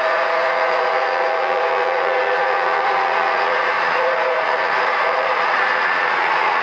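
MTH model diesel locomotive's sound system blowing its horn: a long chord that ends about three seconds in, then a short blast and a longer one, over the steady rumble of the model coal train running on the track.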